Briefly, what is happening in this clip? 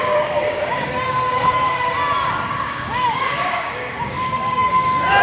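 Basketball game on an indoor court: a ball bouncing on the floor, sneakers squeaking in short pitched squeals, and players and spectators calling out, all echoing in a large sports hall.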